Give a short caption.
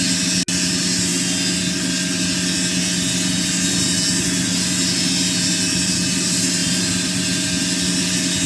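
Large crankshaft grinding machine running with a steady hum.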